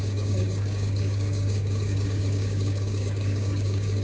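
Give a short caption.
Aquarium filter pump humming: a low, steady, unchanging hum, with a few faint clicks.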